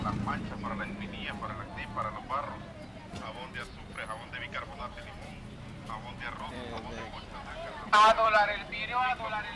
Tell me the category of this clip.
Speech > Conversation / Crowd